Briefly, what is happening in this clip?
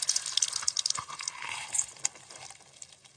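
Ripe mango crushed in a bare hand.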